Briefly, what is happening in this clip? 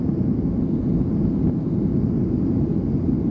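Boeing 757 engines at takeoff power, heard from inside the cabin during the takeoff roll: a steady, loud, deep rumble.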